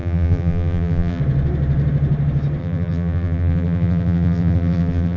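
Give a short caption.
Mercedes-Benz Citaro city bus engine idling at a standstill: a loud, steady low hum.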